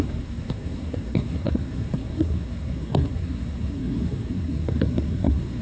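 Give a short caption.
A steady, muffled low rumble picked up inside a weather balloon's payload at high altitude, with scattered sharp clicks and ticks.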